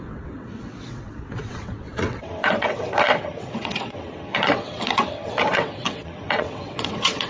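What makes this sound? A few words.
plastic wrap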